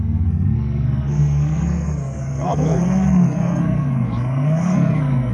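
Off-road SUV engine pulling up a muddy slope, its revs rising and falling twice.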